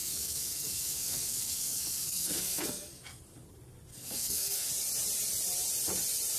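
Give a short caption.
Steam hissing steadily from a small narrow-gauge steam locomotive.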